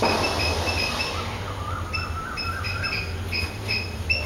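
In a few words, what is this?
animal chirp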